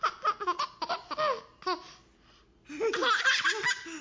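A baby laughing in a run of short bursts, then after a short pause a louder, longer stretch of laughter with young children laughing along.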